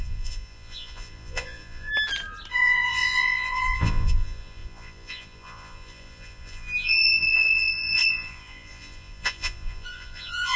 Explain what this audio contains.
Rusty church gate
Opening and closing a rusty gate into a graveyard
Recorded with ZoomH5
squeak, rusty, squeaky, open, gate, close, church